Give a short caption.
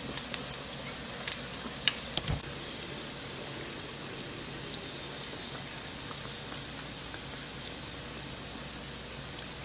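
Dough dumplings frying in hot oil in a DeLonghi Roto deep fryer: a steady bubbling hiss, with a few faint clicks.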